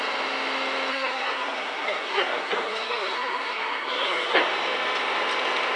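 Hydraulic excavator running steadily while demolishing a brick building, with a few sharp knocks of the bucket and falling brick about two and four seconds in.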